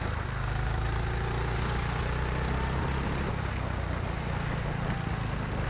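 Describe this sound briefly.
Kart engine heard onboard at racing speed, its revs climbing again and again as it accelerates out of corners and dropping as it backs off, over a steady rush of noise.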